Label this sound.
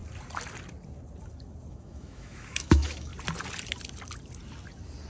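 splash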